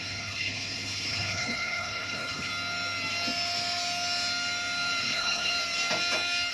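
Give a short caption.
Handheld jeweller's rotary tool running at a steady high whine while its small bit cuts a design into a gold piece.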